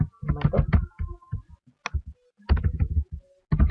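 Computer keyboard typing: quick runs of key clicks with short pauses between them.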